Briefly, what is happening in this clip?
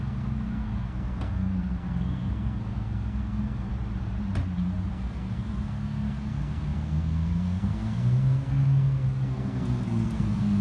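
Supercar engines idling and crawling along in a slow line, a steady low drone.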